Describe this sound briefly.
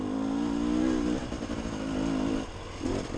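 Dirt bike engine running under way, its revs rising and falling with the throttle, the pitch dropping off briefly several times as the throttle is rolled off.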